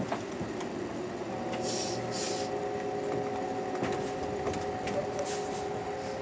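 Passenger train running, heard from inside the car: a steady rumble with a few sharp clicks from the wheels, two short hisses about two seconds in, and a steady whining tone that sets in about one and a half seconds in and holds.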